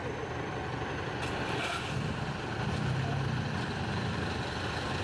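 A truck's engine idling: a low, steady rumble that swells briefly about two and a half seconds in.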